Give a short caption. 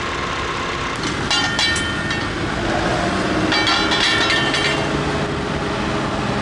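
Diesel tractor engines running while tractors plough the field.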